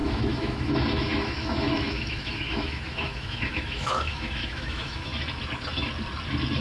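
A toilet flushing: a steady rush of water, with one short sharp click about four seconds in.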